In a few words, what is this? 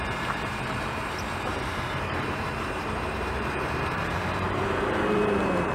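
RC loader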